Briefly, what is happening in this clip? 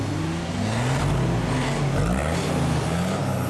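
Toyota 4x4's engine running while parked, a steady low drone whose pitch wavers slightly up and down.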